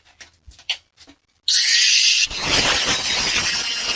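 A few faint clicks, then about a second and a half in an electric angle grinder's disc bites into a steel bicycle chainring: a sudden loud, high grinding that settles into a steady cutting noise.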